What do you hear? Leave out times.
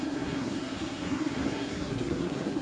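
Diesel locomotive engine working under heavy throttle as the train pulls away: a steady drone with a low, uneven throb.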